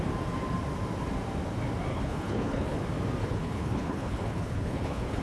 Ascolto il tuo cuore, città. I listen to your heart, city. Several chapters **SCROLL DOWN FOR ALL RECORDINGS** - Terrace late December round 2 p.m. and barking Lucy in the time of COVID19
"Terrace late December round 2 p.m. and barking Lucy in the time of COVID19" Soundscape
Chapter CLXXXIII of Ascolto il tuo cuore, città. I listen to your heart, city
Tuesday December 28th 2021. Fixed position on an internal terrace at San Salvario district Turin, About one year and four months after emergency disposition due to the epidemic of COVID19.
Start at 2:20 p.m. end at 2:57 p.m. duration of recording 36'55''.